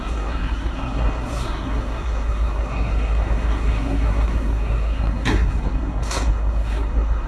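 Tokyu 2020 series electric train standing at a station, its car giving a steady low rumble. A door chime beeps three times about a second apart, then three sharp hissing clatters follow as the passenger doors open.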